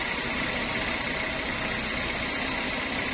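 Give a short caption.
Sawmill band saw running steadily as it rips a board from a teak log, the blade and its drive giving a steady whine over the cutting noise.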